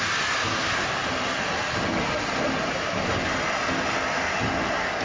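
Steam locomotive No. 5819 venting steam: a loud, steady hiss that eases a little toward the end.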